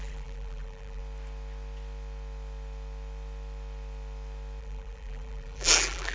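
Steady electrical mains hum: a low drone with a few fixed higher tones above it. A short burst of noise comes about five and a half seconds in.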